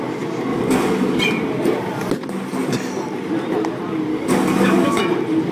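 A single sharp crack of a baseball impact in a batting cage, a little over two seconds in, with a few fainter knocks around it, over background voices.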